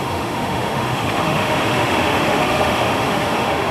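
Automatic car wash machinery running, a steady rushing noise heard from inside the car, swelling slightly partway through.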